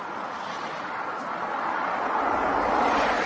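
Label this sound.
car horn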